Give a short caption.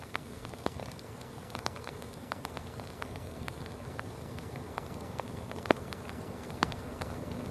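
Rain falling steadily.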